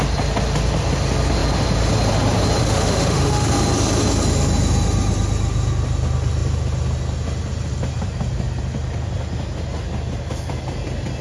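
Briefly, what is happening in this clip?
Tank cars of a freight train rolling past, with a steady clickety-clack of wheels over the rail joints.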